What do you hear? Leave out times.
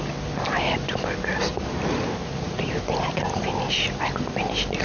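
Close-miked biting and chewing of sauce-coated waffle fries: many short, crisp clicks of bites and chews, one after another.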